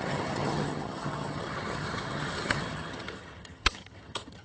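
Thousands of bundled safety matches flaring up together in a dense rushing noise of fire. It fades after about three seconds into scattered crackles and sharp pops, the loudest pop about four seconds in.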